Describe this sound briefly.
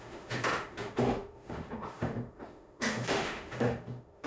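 Screwdriver and an old metal lever door handle being worked: irregular metallic clicks, scrapes and knocks as the handle, stuck fast with age, is twisted and pried.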